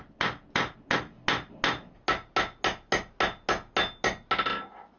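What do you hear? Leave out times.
Hand hammer striking a red-hot file-steel knife blade on an anvil in a quick, steady rhythm, the anvil ringing with each blow.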